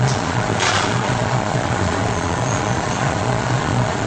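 Steady hum and fan rush of a gas water heater's power burner running, with a thin steady whine above the low hum. A short burst of noise comes about half a second in.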